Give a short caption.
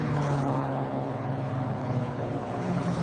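Classic cars accelerating along a racetrack straight, their engines climbing in pitch and dropping back as they shift up through the gears, one after another.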